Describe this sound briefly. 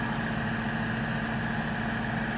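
Tow truck's engine idling steadily, with a steady high whine riding over the engine hum.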